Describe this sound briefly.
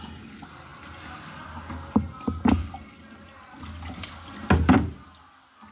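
Water splashing and sloshing in a kitchen sink while a tilapia is cleaned, with a few sharp snips and knocks from kitchen scissors cutting the fish.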